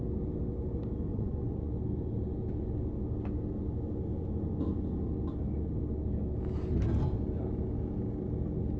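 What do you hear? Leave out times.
Steady low mechanical hum around a train halted for its wheel (bogie) change.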